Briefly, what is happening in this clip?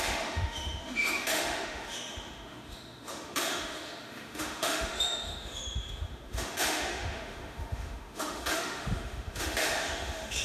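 A doubles squash rally heard through a television's speaker.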